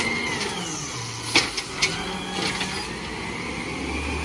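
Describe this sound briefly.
Peterbilt 320 garbage truck with an Amrep automated side-loader, its compressed-natural-gas engine rising and falling in pitch several times as it works the hydraulic arm that grabs, lifts and dumps a cart. Several sharp knocks come from the cart and the arm, along with hisses from the air brakes as the truck stops and moves on.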